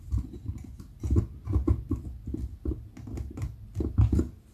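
Hands handling a plastic action figure and working its jointed arms: a run of soft, irregular knocks and clicks, the loudest near the end.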